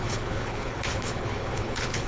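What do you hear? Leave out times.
A tarot deck being shuffled by hand: short, irregular card clicks and snaps over a faint low hum.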